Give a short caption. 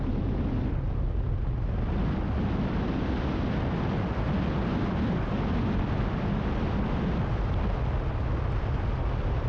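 Wind rumbling hard on the microphone at high skiing speed, with the steady hiss and scrape of race skis running on groomed snow.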